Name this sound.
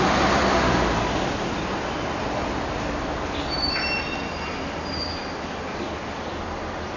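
bus engine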